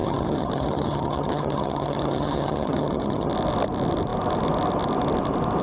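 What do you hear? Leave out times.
Steady wind rush on an action camera's microphone from a road bike descending at about 40–45 km/h, with a few light knocks.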